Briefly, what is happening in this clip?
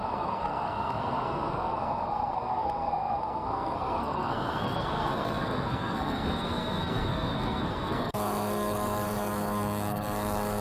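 Onboard sound of small electric RC planes in flight: motor and propeller whine over wind rush, the whine sliding down and back up in pitch.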